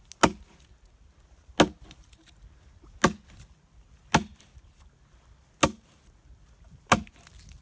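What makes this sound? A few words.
axe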